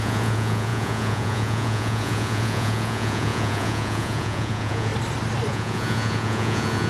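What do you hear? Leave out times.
Heavy diesel engines of a dump truck and a tracked paver running steadily with a constant low hum.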